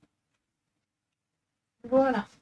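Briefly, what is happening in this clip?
Mostly quiet room with a few faint light clicks.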